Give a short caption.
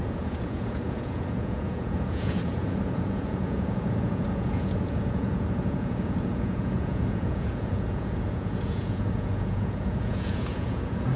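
Steady low rumble of a car's engine and tyres heard from inside the cabin as it drives through a flooded street, with a few brief faint hisses.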